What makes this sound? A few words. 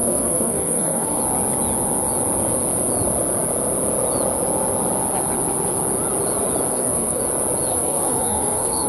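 outdoor ambience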